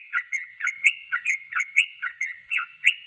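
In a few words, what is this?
bulbul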